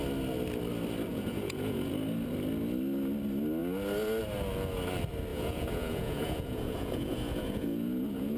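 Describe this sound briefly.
Dirt bike engine being ridden hard off-road, its revs rising and falling again and again as the throttle opens and closes and the gears change.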